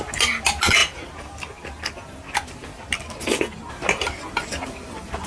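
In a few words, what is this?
spoon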